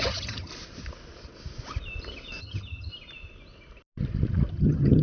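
A white bass splashes back into the water beside the kayak right at the start, the splash dying away within half a second, followed by a few short high chirps about two seconds in. After a sudden cut, a loud low rumble of wind on the microphone takes over for the last two seconds.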